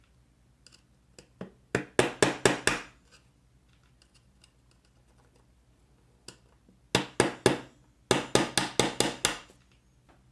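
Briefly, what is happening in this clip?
Sharp metal tapping in short bursts of two to six quick strikes, with pauses between: locking pliers used as a hammer on a screwdriver to knock out the rivets that held the keyboard in a 2015 MacBook Pro's aluminium top case.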